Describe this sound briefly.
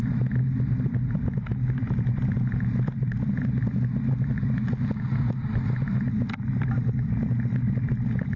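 A steady, loud, low engine drone running at an even speed throughout, with no revving or breaks.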